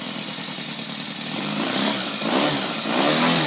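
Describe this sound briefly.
Saito 200 twin-cylinder model-aircraft engine on its first run, idling.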